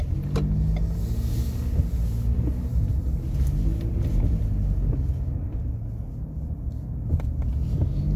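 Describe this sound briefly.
Ford Ranger Wildtrak pickup driving, its engine and road rumble heard from inside the cabin, with the engine note rising and falling with speed.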